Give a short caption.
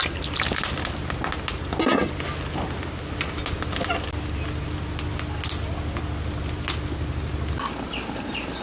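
Covered pot of soup simmering over the fire.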